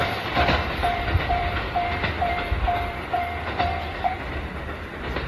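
Japanese level-crossing warning bell ringing about twice a second, then stopping about four seconds in as the crossing clears. Under it, a low rumble and a few wheel clicks from the Marine Liner rapid train running away from the crossing.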